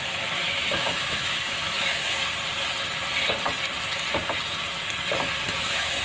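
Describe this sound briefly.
Carrot halwa sizzling steadily in a non-stick pan as a plastic spatula stirs and presses it, with scattered scrapes and taps of the spatula against the pan. The sugar's released water is cooking off and the halwa is thickening.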